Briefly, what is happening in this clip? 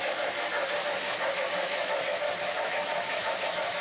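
O-gauge model N&W coal hopper cars rolling over three-rail track with a steady clatter.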